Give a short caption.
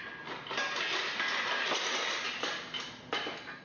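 Steel engine stand clanking and scraping as its mounting tube is slid onto the adapter bolted to an engine block.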